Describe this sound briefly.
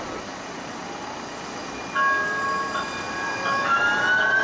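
Electric streetcar's traction motors whining as it moves off, over steady road noise.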